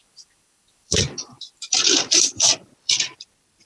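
Irregular clicks and snatches of a voice from a participant's unmuted microphone on a video call. They come in short bursts that cut in and out between about one and three and a half seconds in.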